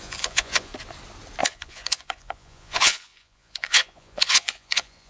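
M1 Garand being loaded and fired with blanks through a blank adapter. Small metal clicks of the clip going into the receiver, then a sharp report about three seconds in, a few clacks of the action, and a second strong report near the end.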